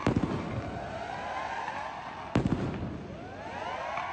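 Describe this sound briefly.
Fireworks display.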